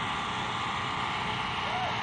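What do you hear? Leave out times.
Small engine-driven water pump on the back of a water tanker truck, running steadily. It is taken to be pumping water from the tank to a hose.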